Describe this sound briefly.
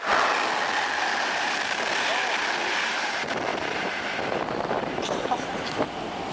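Passenger train coaches rolling past close by, a steady rumble and rush of wheels on rails.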